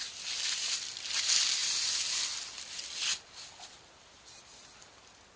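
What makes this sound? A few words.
bubble wrap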